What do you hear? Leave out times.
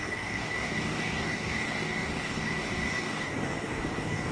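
Sawmill saw and machinery running steadily with a high, even whine. The sound changes abruptly several times.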